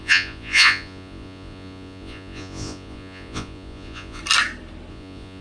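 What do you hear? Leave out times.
Handheld embossing label maker being worked, its letter wheel and press handle giving short, sharp plastic clicks and snaps.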